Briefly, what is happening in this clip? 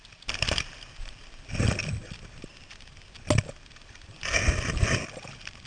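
Choppy seawater splashing and sloshing around a fallen windsurf sail close to the camera, in irregular bursts over wind noise on the microphone.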